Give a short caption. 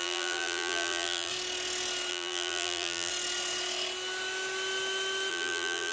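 Portable drill spinning a sanding disc on a home-made lathe.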